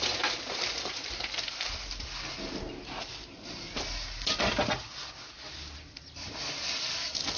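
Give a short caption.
A few sharp knocks over a steady hiss.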